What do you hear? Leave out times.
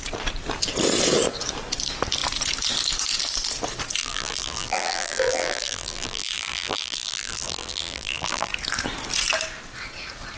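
Shells of boiled eggs being cracked and peeled by hand, giving many small crackling clicks, mixed with close-up chewing and a few louder crunchy bites.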